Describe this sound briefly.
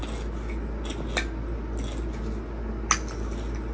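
Close-up eating sounds.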